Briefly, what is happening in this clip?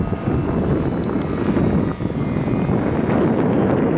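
Parkmaster radio-controlled model plane in flight, its electric motor and propeller giving a faint steady whine, under heavy wind buffeting on the microphone.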